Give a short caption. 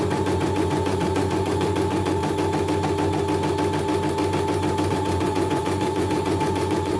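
CNY computerized embroidery machine stitching a design: a steady, rapid needle chatter over a motor whine.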